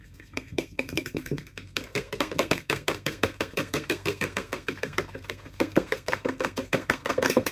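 Fork whisking two eggs in a coating tray: quick, even clicks of the fork against the tray, about six a second. They start in earnest about one and a half seconds in.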